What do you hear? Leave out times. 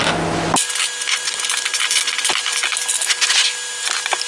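Tiny plastic LOZ micro building bricks clicking and rattling on a wooden tabletop as they are picked through and pressed together.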